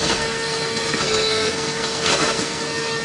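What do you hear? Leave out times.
Kobelco SK220LC Mark IV hydraulic excavator running with a steady whine as its bucket breaks down a masonry wall, with scattered crunching and clattering of falling debris.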